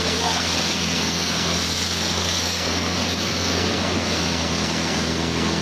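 A boat's motor running steadily with a low, even hum, under a constant wash of wind and water noise.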